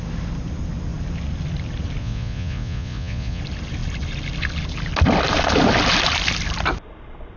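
A bass striking a topwater lure: a sudden loud splash about five seconds in, followed by a second or so of spraying, churning water. Before it, only a low steady rumble.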